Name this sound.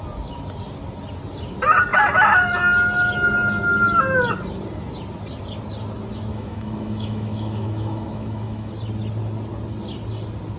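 rooster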